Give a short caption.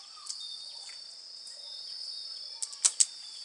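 Steady high-pitched insect chorus of crickets, with scattered sharp clicks of cutlery on plastic plates during eating.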